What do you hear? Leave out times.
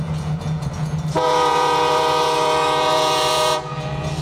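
Mechanical railroad crossing bells ringing rapidly and steadily over the low rumble of approaching diesel locomotives.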